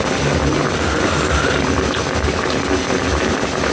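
Pot of whole fish in broth at a steady rolling boil, with bubbles popping and crackling without a break.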